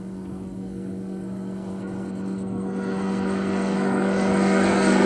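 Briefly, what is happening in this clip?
SkyReach Bushcat's Rotax 912 ULS engine and propeller at takeoff power, a steady droning note growing steadily louder as the plane comes closer along the runway and lifts off.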